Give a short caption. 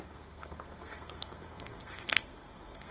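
18-day-old rough collie puppies mouthing and nibbling each other: small wet smacks and clicks of their mouths.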